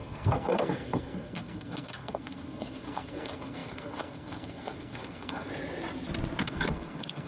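Scattered light metallic clicks and taps of a screwdriver and fingers working on a Bosch K-Jetronic fuel distributor, with a few sharper knocks near the end.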